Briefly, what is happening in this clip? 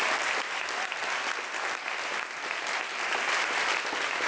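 Audience applauding, a dense, steady clatter of many hands clapping.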